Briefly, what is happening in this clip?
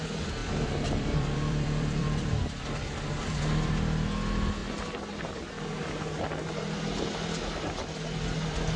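ATV engine running under way on a dirt trail, its note stepping up and down with the throttle, with wind rumbling on the microphone.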